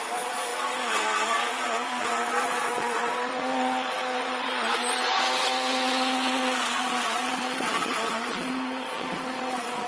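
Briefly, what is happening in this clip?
Craftsman push mower converted to electric, its motor spinning the blade through tall grass: a steady electric whine whose pitch wavers and dips slightly as the blade meets thicker patches.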